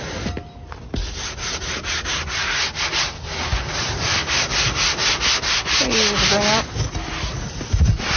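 A sanding block rubbed by hand in quick, repeated back-and-forth strokes over the inside of a Jeep roof panel, scrubbing off old headliner foam residue. A thump comes near the end.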